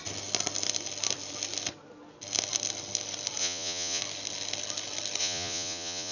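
Electric arc welding on the steel rotor drum of a mini tractor's rotary harrow: a steady crackling sizzle with a low hum underneath. It stops for about half a second roughly one and a half seconds in, then the arc strikes again.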